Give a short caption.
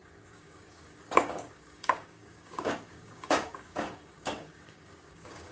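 Metal spoon scraping and clinking against a metal cooking pot as raw mutton, onion and spices are stirred together. The strokes come in irregular runs.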